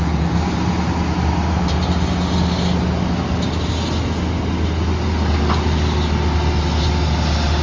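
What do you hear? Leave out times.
Hitachi Zaxis 200 hydraulic excavator's diesel engine running steadily under load as it digs and loads, a low drone with scattered clanks and knocks.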